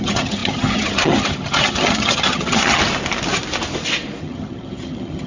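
Thin clear plastic bag crinkling and rustling as a cloth banner is pulled out of it, with one dull thump about a second in. The crinkling stops a little over three and a half seconds in.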